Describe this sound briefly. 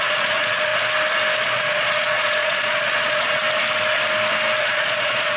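HO-scale model tank cars rolling past on metal track, their wheels making a steady, even clatter. A constant high whine runs underneath.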